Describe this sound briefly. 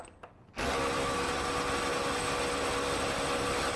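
Ryobi One+ HP brushless compact 3/8-inch impact wrench hammering nuts tight in impact mode.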